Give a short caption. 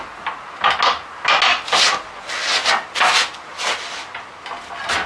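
Irregular metal clanks and knocks from the cutter bar and mounting linkage of a 22 sickle mower being handled and fitted to the tractor.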